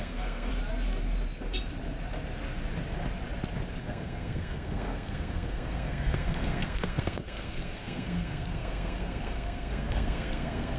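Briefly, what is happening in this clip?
A road vehicle driving along, its engine running under heavy wind rumble on the microphone.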